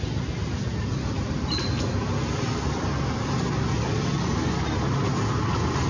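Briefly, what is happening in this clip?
Steady background rumble and hiss, like distant traffic.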